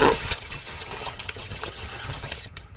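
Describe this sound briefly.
Handling noises: keys jangling and items being sorted and rummaged through, with plastic packaging rustling and scattered clicks and knocks.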